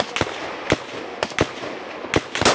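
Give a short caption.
Gunfire from a wild boar drive: about fifteen sharp shots in an irregular rapid string, their echo hanging between them as a steady rumble.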